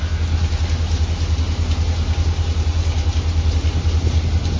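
Rainstorm: a steady low rumble with a faint hiss of rain above it.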